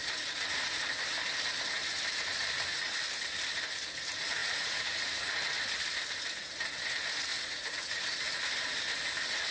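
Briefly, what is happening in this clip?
Kärcher industrial vacuum cleaner running steadily while sucking up gravel and building rubble, small stones clattering up the wand and hose.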